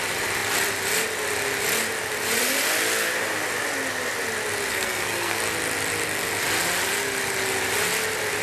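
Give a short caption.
Miniature 87 cc air-cooled V12 model engine, running on methanol with 15% nitromethane, running with its revs rising and falling.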